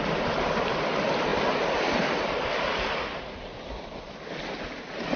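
Small, gentle waves washing up a sandy shore and drawing back. The wash swells for about three seconds, ebbs, then begins to swell again near the end.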